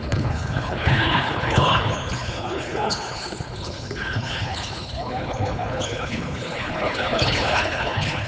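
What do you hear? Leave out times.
Basketball bouncing and dribbling on a wooden gym floor, with players' voices calling out through the echo of a large sports hall.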